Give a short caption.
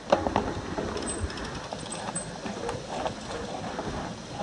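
Mountain bike rolling down a rough dirt singletrack: tyres on dirt and loose stones.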